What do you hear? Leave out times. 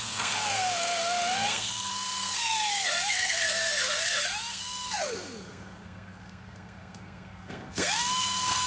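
Handheld grinder with a wire cup brush, whining at high speed and scrubbing steel, its pitch sagging as it is pressed into the work.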